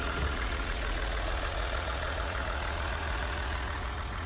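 Toyota Coaster bus's 1HD straight-six diesel engine idling steadily, heard from inside the passenger cabin as a low, even hum. A brief low thump comes about half a second in.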